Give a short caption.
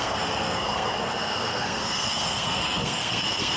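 Handheld butane blowtorch burning steadily, a continuous high-pitched hissing flame with faint scattered crackles, played over wet acrylic pour paint.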